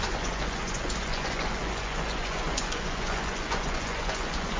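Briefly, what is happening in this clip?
Steady rain falling: an even hiss with many scattered, sharp drop ticks.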